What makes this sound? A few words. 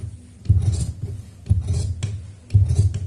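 scissors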